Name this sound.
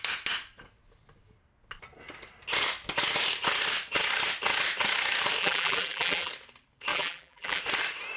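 hammer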